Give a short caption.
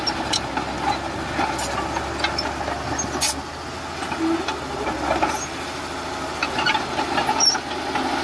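Heavy diesel engine of an earth-moving machine running steadily, with scattered metal clanks and rattles.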